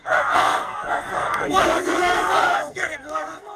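A team of football players in a huddle shouting together, many voices at once. The shouting thins out to a few separate voices in the last second.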